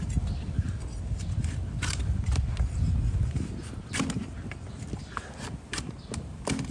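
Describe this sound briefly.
Wide flat hoof-trimming blade paring the sole of a donkey's badly overgrown hoof on a wooden block: sharp, irregular cracks and knocks as slices of hoof horn are cut away and the blade meets the wood.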